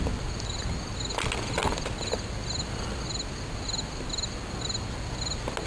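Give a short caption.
Insects chirping steadily, short high chirps repeating over and over, with a few sharp clicks.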